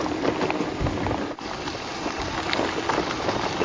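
KTM Cento 10 Plus e-bike's tyres rolling over a gravel track: a steady crunching hiss with small scattered ticks from the stones, mixed with wind on the microphone. The sound briefly drops out about one and a half seconds in.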